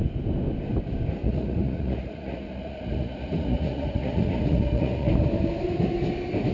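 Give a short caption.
Odakyu 4000 series electric train pulling away from the platform. The inverter-driven traction motors whine, rising steadily in pitch as it gathers speed, over the rumble of the wheels on the rails.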